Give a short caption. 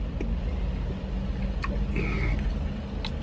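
Steady low hum of an idling engine, heard from inside a van's cab, with a few faint clicks and chewing sounds.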